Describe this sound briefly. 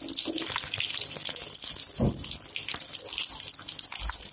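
Bread-crumbed potato and carrot veg cutlets deep-frying in oil in a pan: a hissing sizzle with dense crackling.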